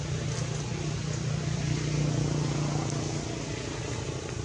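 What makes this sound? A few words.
vehicle engine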